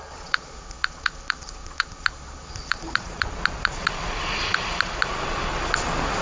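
Smartphone keyboard tap clicks: a faint, irregular run of short ticks in quick clusters as a message is typed. A faint hiss builds near the end.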